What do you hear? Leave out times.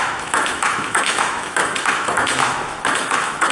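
Table tennis rally.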